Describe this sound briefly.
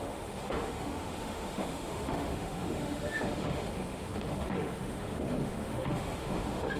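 Train running along the line.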